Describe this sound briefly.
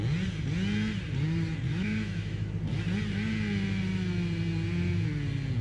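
Chainsaw cutting through a sweet gum trunk.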